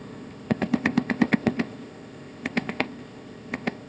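Small tactile push buttons on a DSO138 oscilloscope kit clicking as they are pressed repeatedly to step the time base: a quick run of about ten clicks just under a second in, then a group of three and a single click later on.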